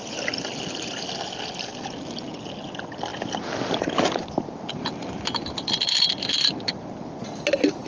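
Water pouring from a bottle into a small stainless steel kettle packed with spruce tips; the pour stops about three seconds in. Then come bright metallic clinks and a few sharp clacks as the kettle's metal lid is handled and set on.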